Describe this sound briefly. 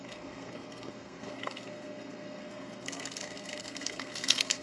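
Ladle stirring and scooping chunky chicken soup in a stockpot: soft sloshing and squishing of broth and vegetables, with a few light knocks of the ladle on the pot, over a steady low hum.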